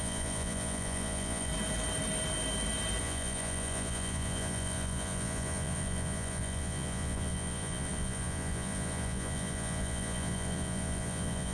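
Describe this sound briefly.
Helicopter heard from inside the cabin: a steady low rotor rumble under a constant whine of several high, even tones from the turbines and gearbox, unchanged as it comes in to land on the helideck.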